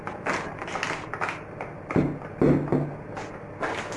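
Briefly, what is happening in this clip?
Kitchen utensils knocking and clattering: a few light clicks and scrapes.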